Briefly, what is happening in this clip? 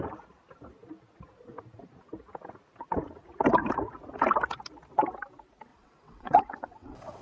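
Sea water sloshing and gurgling around a camera at the waterline in choppy surface waves, in irregular splashes.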